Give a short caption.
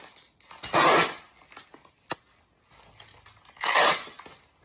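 Bubble wrap around a package crinkling and rustling in four short bursts as hands press and handle it.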